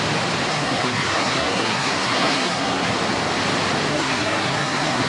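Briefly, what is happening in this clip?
White water rushing over a rocky cascade, a steady, continuous hiss.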